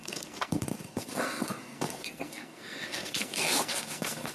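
Small clicks and scrapes of hands working a rifle's stock nut loose and lifting it off the wooden stock, with a brief rustle about three and a half seconds in.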